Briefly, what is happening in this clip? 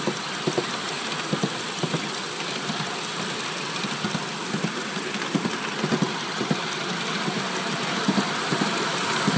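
Polly 6 5-inch gauge coal-fired miniature steam locomotive running along the track: a steady rush of exhaust and running gear with many sharp clicks from the wheels on the rails.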